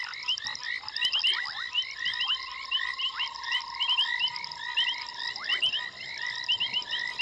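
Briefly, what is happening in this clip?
Dense frog chorus: many overlapping, fast pulsing calls repeat without pause.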